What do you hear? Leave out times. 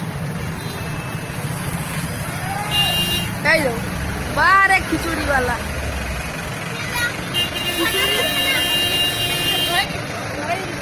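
Jammed street traffic.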